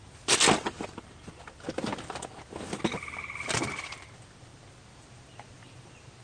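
Plastic bubble wrap and bags crinkling and rustling as gear is dug out of a plastic storage bin, loudest about half a second in. A bird's buzzy trill sounds for about a second around the middle.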